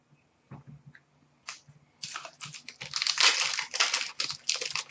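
A hockey card pack wrapper being torn open and crinkled by hand, starting about two seconds in as a run of dense crackling.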